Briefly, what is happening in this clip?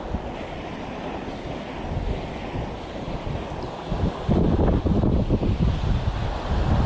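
Steady rush of flowing creek water with wind buffeting the microphone.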